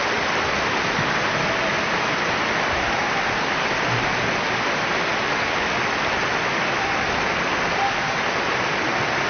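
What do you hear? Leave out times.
Large audience applauding in a concert hall.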